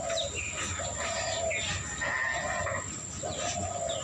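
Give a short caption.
Birds calling in the background.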